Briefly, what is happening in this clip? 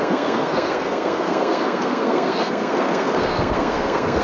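Steady rush of a fast-flowing river, the current running close to the microphone.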